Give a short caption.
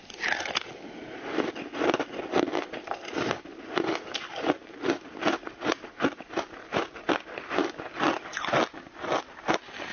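Close-miked crunching and chewing of shaved ice, a steady run of sharp, irregular crunches as mouthfuls of ice are bitten and ground.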